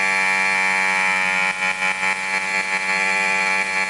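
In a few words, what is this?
air compressor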